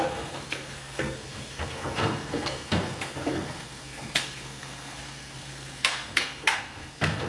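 Hands slapping and patting together in a run of sharp claps, scattered at first and coming quicker in the last few seconds.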